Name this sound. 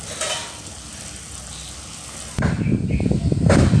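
wind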